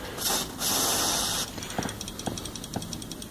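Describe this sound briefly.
Aerosol electrical contact cleaner sprayed through its straw into a seatbelt buckle's switch in two short bursts.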